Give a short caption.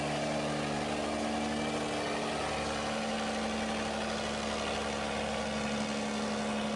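Sand barge's diesel engine running steadily at a constant hum while the barge moves through a sluice gate, with fast water rushing and churning around the hull.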